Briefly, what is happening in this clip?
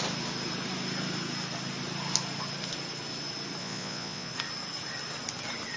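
Insects calling in one steady, unbroken high-pitched tone, with a few faint scattered ticks and rustles.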